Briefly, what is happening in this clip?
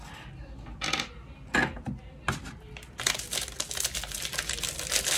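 Cardboard box insert being handled and flexed.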